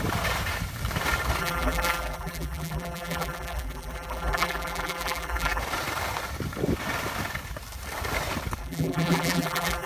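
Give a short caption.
Skis scraping and sliding over packed snow, with wind rumbling on the microphone.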